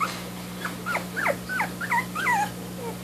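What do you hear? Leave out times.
Young dachshund puppies squeaking and whimpering.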